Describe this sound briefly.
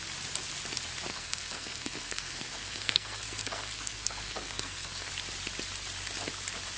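Steady rain falling: a constant hiss with many separate drop taps scattered through it.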